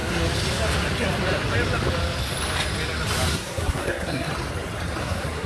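Diesel bus engines running with a steady low rumble amid crowd chatter, with a short hiss about halfway through.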